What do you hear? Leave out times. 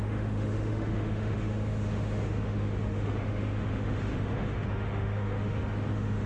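Small motor scooter engine running at a steady speed while riding, with wind rushing over the microphone.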